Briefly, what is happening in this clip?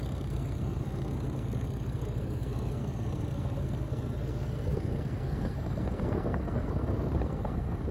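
ATV (quad) engine running steadily, with a few brief swells of louder noise.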